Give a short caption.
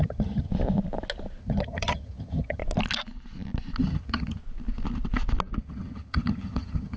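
Muffled knocks, scrapes and many sharp clicks over a low rumble, made by handling on a small jon boat while a hooked bass is fought up to the side of the boat.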